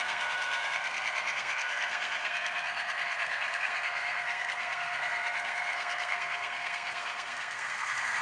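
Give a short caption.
HO scale model freight train running past on the layout: a steady, thin train sound without deep bass, as from small model locomotives and their cars on the track.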